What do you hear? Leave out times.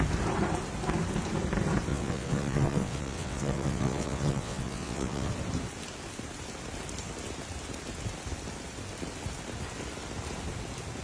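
Steady rain falling on wet ground, with rolling thunder.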